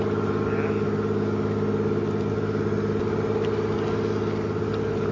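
A vessel's engine running steadily, a low even drone that does not change.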